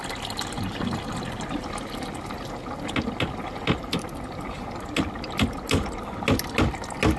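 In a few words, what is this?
knocking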